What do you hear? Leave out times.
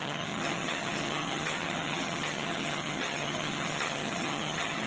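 Paper bag making machine running, a steady, rapid mechanical clatter of repeated knocks as it feeds kraft paper from the reel.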